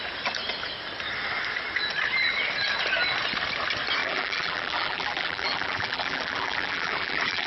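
A pair of cobs pulling a horse-drawn plough: faint, scattered light clinks and clicks from the harness and trace chains as they walk through the turned soil.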